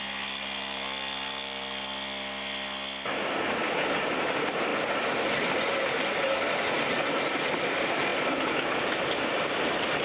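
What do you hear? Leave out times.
Steam locomotive working hard.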